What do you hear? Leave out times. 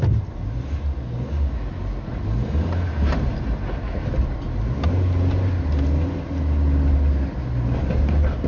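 Suzuki Jimny's engine running low and steady, heard from inside the cabin as it crawls down a rocky track.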